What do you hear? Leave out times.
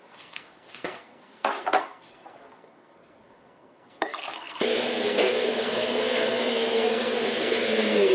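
A few faint clinks of ice in a glass at a refrigerator ice dispenser.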